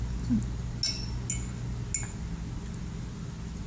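Metal fork clinking against a ceramic dinner plate three times, starting about a second in and about half a second apart, each with a brief bright ring.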